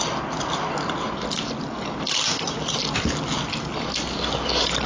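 Close-up eating sounds: crunchy chewing and biting with many short sharp clicks, the loudest crunch a little over two seconds in.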